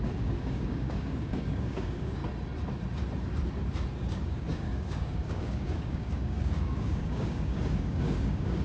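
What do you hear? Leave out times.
BNSF manifest freight train's covered hoppers and tank cars rolling past: a steady low rumble with wheels clicking over rail joints.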